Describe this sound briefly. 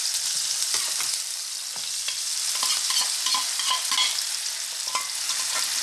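Chopped onion, tomato and sliced hot dog sizzling steadily in hot oil in an aluminium pan. A metal spoon knocks and scrapes against the pan as the food goes in and is moved about, with three sharper knocks.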